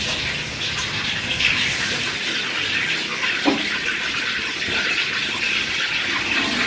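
Thin clear plastic bag rustling and crinkling as a hand handles a soft rice bun inside it. There is a short sharp click about three and a half seconds in.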